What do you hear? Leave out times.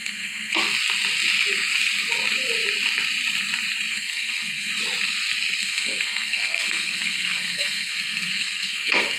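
Thin meat steaks sizzling steadily on an electric grill plate.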